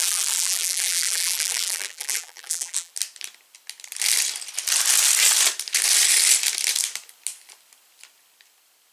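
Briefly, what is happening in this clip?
Clear plastic bags of LEGO bricks crinkling as they are picked up and handled one after another, in repeated bursts with short pauses between.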